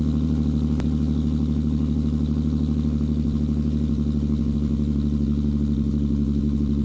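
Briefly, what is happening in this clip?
Nissan 370Z's VQ37HR V6 cold-starting through a Motordyne Shockwave cat-back exhaust.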